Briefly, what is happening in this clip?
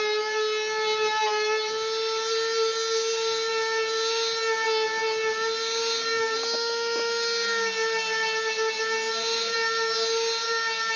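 Last few hand-saw strokes.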